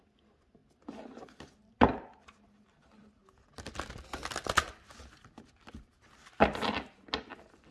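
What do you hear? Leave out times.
Tarot cards being shuffled and handled, in irregular bursts with a few sharp knocks.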